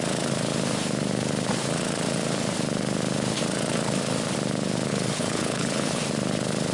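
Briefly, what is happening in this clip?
Cat purring, a steady, continuous purr that runs on without a break.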